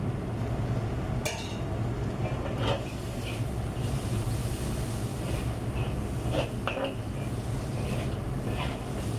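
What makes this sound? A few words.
wok frying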